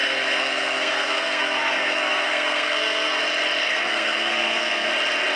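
Farm tractor's diesel engine running hard under load as it drags a weight-transfer sled, with a steady engine note that drops a little about three seconds in.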